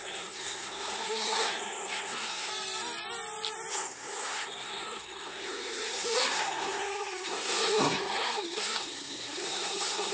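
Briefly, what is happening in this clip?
DJI Spark quadcopter drone's propellers buzzing as it flies low, the whine wavering up and down in pitch as it speeds up, slows and turns.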